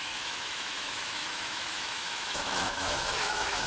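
Electric angle grinder fitted with a polishing pad, running steadily as it buffs the edge of a granite countertop: a constant motor whine under a dense grinding hiss, a little louder from about two and a half seconds in.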